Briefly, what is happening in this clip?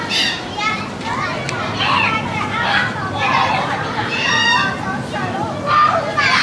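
Children chattering and calling out in high voices the whole time.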